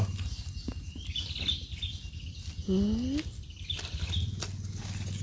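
Rustling and crackling of forest leaf litter and twigs, with scattered clicks, over a steady low rumble. About two and a half seconds in comes one short rising vocal sound.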